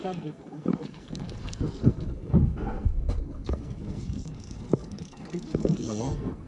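Indistinct voices calling out and exclaiming, with a few sharp clicks and knocks among them.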